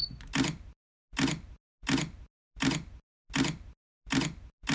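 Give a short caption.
Songs of several different wild birds in short pieces that cut off abruptly one after another.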